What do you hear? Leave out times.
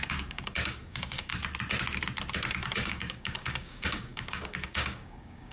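Typing on a SteelSeries Apex Pro's linear OmniPoint mechanical switches, with no click mechanism: quick runs of key presses clacking, broken by a few short pauses.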